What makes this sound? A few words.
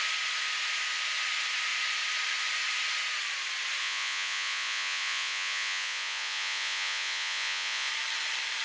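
polisher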